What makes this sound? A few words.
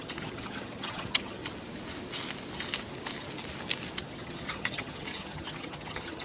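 animal chewing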